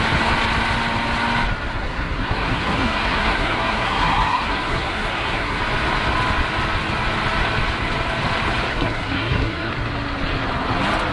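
Car engine running hard around a racetrack, its pitch shifting up and down with throttle and gears over a steady rush of noise. The note briefly falls away about one and a half seconds in.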